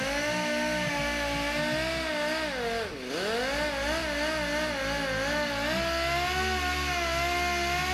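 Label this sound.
orbital sander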